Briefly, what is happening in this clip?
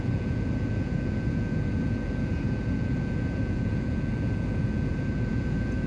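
Steady cabin roar of a Boeing 737-700 in flight, heard from a window seat: engine and airflow noise with a steady high whine running over it.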